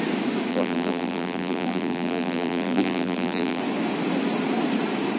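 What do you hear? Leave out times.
Steady murmur of a large outdoor crowd talking, no single voice standing out, with a couple of faint pops.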